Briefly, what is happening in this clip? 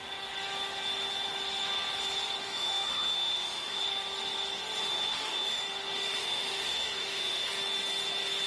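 Toro 60V Flex-Force cordless leaf blower running.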